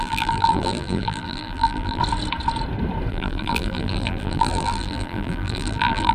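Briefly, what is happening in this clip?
Wind buffeting a bicycle-mounted action camera's microphone while riding at about 20–25 km/h, with a steady low rumble of tyre and road noise.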